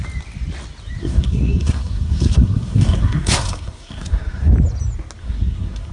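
Footsteps of a person walking outdoors: an irregular run of low thuds with some rumble, and one sharper click about three and a half seconds in.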